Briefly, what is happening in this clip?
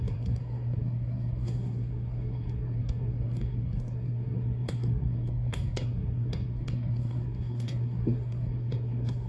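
Light, irregular clicks and crackles of clear stencil transfer paper being peeled back from vinyl and handled, with an X-Acto knife pressing the stencil down, over a steady low hum.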